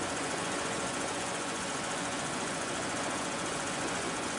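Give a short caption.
HIGHTEX 7201 single-head, 12-needle computerised embroidery machine running steadily as it stitches lettering onto hooped fabric, the needle working in a fast, even mechanical rhythm.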